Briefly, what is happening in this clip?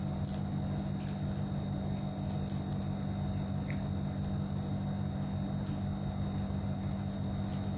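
Several cats crunching dry kibble from stainless steel bowls, many short sharp crunches scattered throughout, over a steady low hum.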